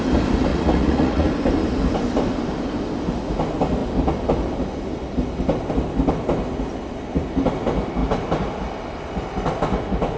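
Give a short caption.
Train of new, unpowered Odakyu 5000-series cars being hauled past by a locomotive, its wheels clattering over the rail joints in a regular clickety-clack.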